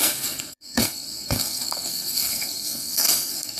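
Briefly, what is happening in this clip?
Ripe rice stalks being cut by hand.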